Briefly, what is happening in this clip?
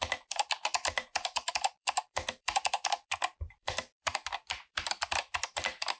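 Fast continuous typing on a K-Type mechanical keyboard with clicky Kailh Box Navy switches and SA Pulse keycaps.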